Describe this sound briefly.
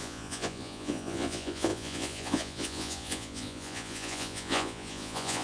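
Irregular light clicks and taps of small hard objects being handled.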